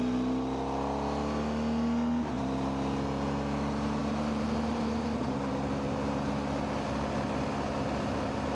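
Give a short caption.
BMW R 1250 GS boxer-twin engine pulling away and accelerating hard.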